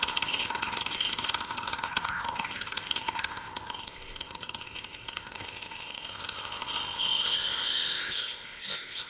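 Petrol engine of a model speedboat running hard, with water rushing and splashing around the hull. In the last few seconds it is heard from farther off, its pitch rising and falling as the boat skips across the waves.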